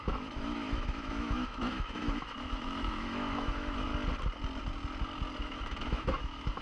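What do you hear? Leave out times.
Dirt bike engine running at low trail speed, revs rising and falling as the rider picks through rocks. Scattered knocks and clatter from the bike jolting over the rough ground.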